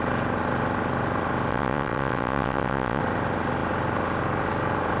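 Motorboat engine running steadily: an even low hum with a regular pulse.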